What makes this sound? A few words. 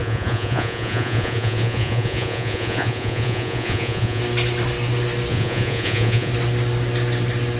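garage door opener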